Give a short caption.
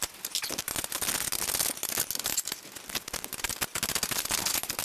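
Socket ratchet wrench clicking as bolts are run back in: a few separate clicks.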